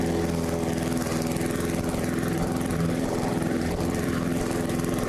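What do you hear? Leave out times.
Lawn mower's small petrol engine running loud and steady at constant speed, close to the microphone.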